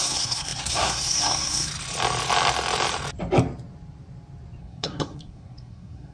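Handheld electric milk frother whirring in milk in a stainless steel jug, with a thin high whine over the churning, cutting off sharply about three seconds in. A single knock follows, then two short clicks.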